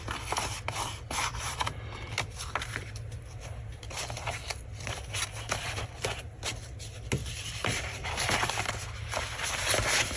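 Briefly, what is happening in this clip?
Paper and card being handled on a cutting mat: scattered rustles, slides and light taps.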